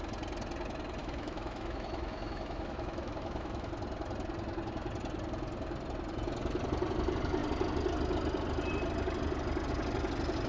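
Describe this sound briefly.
Diesel engines of two class 752 locomotives running under load on an approaching freight train, unseen in the distance.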